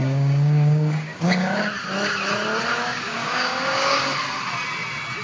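Drift car's engine revving hard and climbing in pitch, cutting off sharply about a second in and then revving again. After that its rear tyres squeal and skid in a long, sustained slide.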